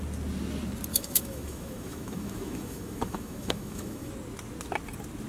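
Several sharp metal clinks spread over a few seconds as a stainless steel pot is set onto the perforated pot stand of a lit alcohol stove.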